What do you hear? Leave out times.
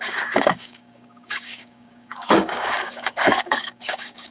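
Cardboard hockey-card hobby box being opened by hand: a string of light taps and clicks with bursts of scraping and crackling as the box, its lid and its wrapping are handled and the inner box is slid out.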